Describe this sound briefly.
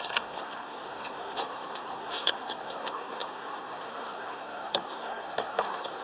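Great tits pecking and hammering at fat in a plastic mesh feeder and hopping on the perches.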